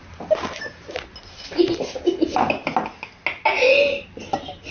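Children's voices, short and wordless, with a couple of sharp knocks about two and a half and three and a half seconds in.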